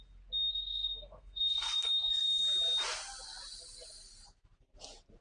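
Motorcycle smart-key system buzzer sounding a high, steady beep three times, the last one longest, during its second beep sequence: the signal that the smart-key data is syncing with the ECM after a remap. A burst of hiss overlaps the last beep.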